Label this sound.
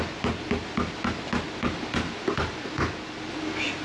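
basketball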